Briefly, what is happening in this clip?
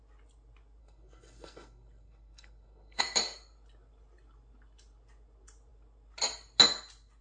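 Chopsticks and a spoon clinking against bowls and a serving plate while eating, in scattered sharp clinks.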